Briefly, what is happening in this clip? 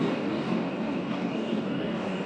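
Ride noise inside an R160 subway car in motion: a steady rumble of steel wheels on the track.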